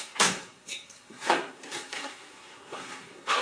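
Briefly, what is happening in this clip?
Irregular sharp knocks and clicks of a Ryobi benchtop bandsaw's wheel cover being unlatched and opened, plastic and metal parts handled.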